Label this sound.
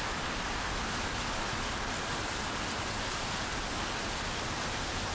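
fountain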